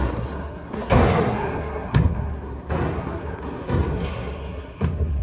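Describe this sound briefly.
Squash rally: the ball is struck by rackets and smacks off the court walls about a dozen times at an uneven pace, with shoes squeaking briefly on the court floor between shots.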